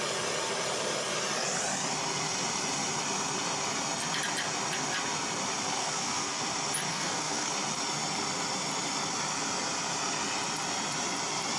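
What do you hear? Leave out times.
Handheld gas blowtorch burning steadily.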